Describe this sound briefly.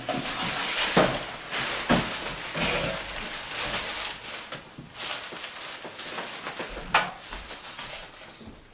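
Plastic packing wrap rustling and crinkling as it is handled, with a few sharp knocks from handling.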